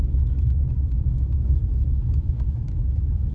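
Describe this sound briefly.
A car driving on a dirt road, heard from inside the cabin.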